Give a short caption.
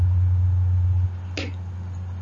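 Low, steady hum of the recording's background noise.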